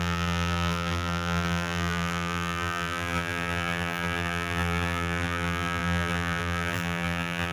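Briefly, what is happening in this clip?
Engine of a 10.5 hp three-wheeled 'Bullet' mini tractor running steadily.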